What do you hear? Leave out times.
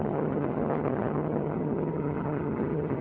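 Snowmobile engine running hard while riding, its pitch constantly wavering up and down as the throttle is worked, with a few short clicks.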